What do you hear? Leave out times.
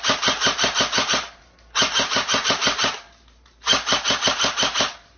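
G&P M4 airsoft electric gun with a JG Red motor on a 9.6 V battery firing on full auto.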